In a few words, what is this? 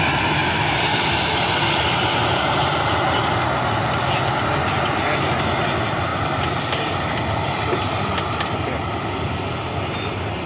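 jet airliner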